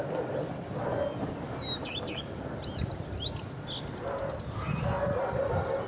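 Birds singing outdoors: a cluster of short high chirps and whistles for about two seconds, ending in a quick trill of half a dozen notes, over steady background noise.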